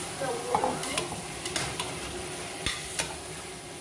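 A utensil stirring raw chicken pieces in a stainless-steel pressure cooker pot, knocking and scraping against the metal several times, over a steady frying sizzle.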